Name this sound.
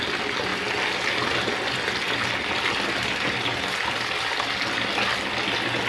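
running tap water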